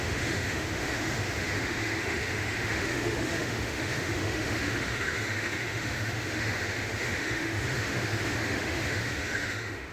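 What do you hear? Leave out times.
Deutsche Bahn ICE electric train passing close by at speed.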